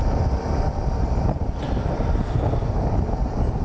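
A Suzuki V-Strom 650 motorcycle under way at road speed: heavy, steady wind rush on the microphone with the bike's V-twin engine running underneath.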